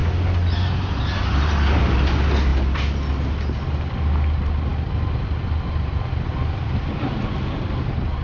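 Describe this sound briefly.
Steady drone of a vehicle's engine and tyres on a rough dirt road.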